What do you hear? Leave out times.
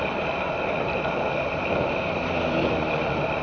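Steady wind and rolling noise of a road bike in motion, picked up by a handlebar-mounted action camera.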